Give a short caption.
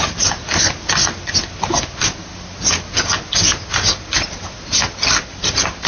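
Tarot cards being shuffled by hand.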